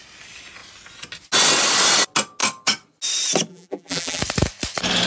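A quick succession of workshop tool sounds: about a second of steady loud noise, three sharp knocks in quick succession, a rapid run of clicks, then another stretch of steady tool noise.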